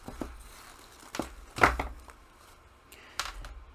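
Clear plastic wrapping crinkling and a satin drawstring bag rustling as a plastic-wrapped doll is pulled out of the bag and laid down. The handling comes in several short rustles, the loudest about one and a half seconds in.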